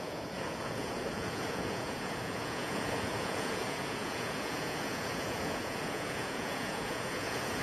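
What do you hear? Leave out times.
Sea surf breaking and washing up a pebbly sand beach, its loudness swelling and easing slowly with each wave.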